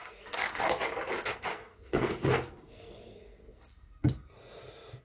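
Handling noise of objects being moved about by hand: rubbing and scraping, then two knocks about two seconds in and a single sharp click a little after four seconds.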